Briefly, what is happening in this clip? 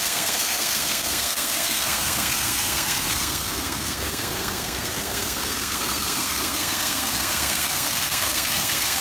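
Small waterfall spilling down a cliff face: a steady hiss and splash of falling water.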